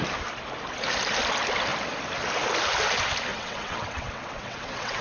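Rushing water noise, swelling about a second in and most strongly around three seconds in, then easing.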